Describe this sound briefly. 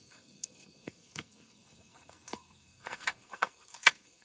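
Scattered light knocks, taps and rustles of sticks and bamboo pieces being handled and set down on a dirt floor, with a few sharper knocks spread through.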